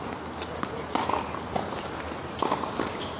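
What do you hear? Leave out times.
Tennis rally: a ball struck back and forth by racket strings and bouncing on the hard court.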